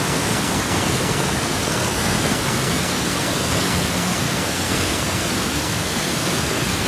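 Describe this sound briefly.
Waterfalls pouring into a pool: a steady, even rushing hiss of falling water.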